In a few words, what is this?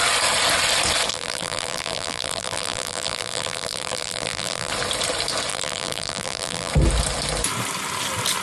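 frying pan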